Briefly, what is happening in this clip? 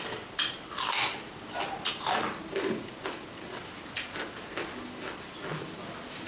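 Close-miked eating of pork and rice by hand: wet chewing and mouth smacks with irregular short clicks.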